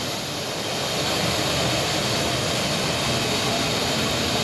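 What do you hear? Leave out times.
Gas burner flames under a large aluminium cooking pot, a steady loud rushing roar.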